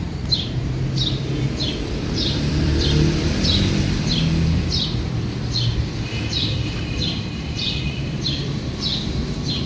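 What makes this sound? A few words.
bird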